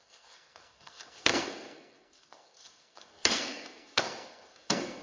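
Taekwondo kicks slapping into handheld kick paddles: four sharp smacks, one about one and a half seconds in, then three in quick succession in the second half, each ringing briefly in the room.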